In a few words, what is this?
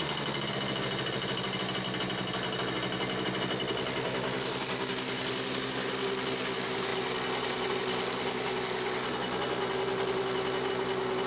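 moped engine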